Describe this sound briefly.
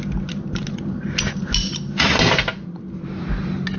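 Scattered metal clicks and clinks of hand tools, a socket and ratchet, being handled while a coolant temperature sensor is threaded into the engine, over a low steady hum.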